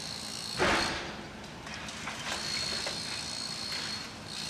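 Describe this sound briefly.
Demolition machinery at work: a heavy engine running under a high steady whine that comes and goes, with rubble crunching and scraping.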